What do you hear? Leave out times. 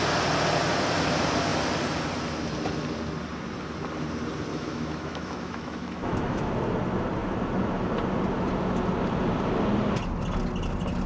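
A brief steady tone and a click.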